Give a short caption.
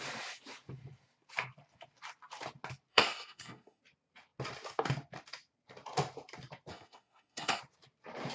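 Trading-card packs and cards being handled: sparse clicks and taps.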